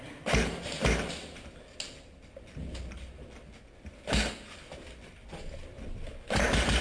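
A few separate sharp knocks, then near the end a sudden, rapid, even string of clicks from an airsoft gun firing in quick succession.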